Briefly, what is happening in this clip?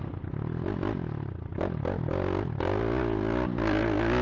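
YCF pit bike's single-cylinder four-stroke engine revving up and down as the rider works the throttle on a dirt track.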